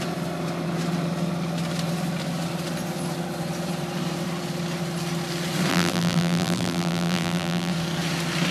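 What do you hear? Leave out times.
Tree-mulching machine running steadily under a constant engine hum, with several short rushes of noise over it.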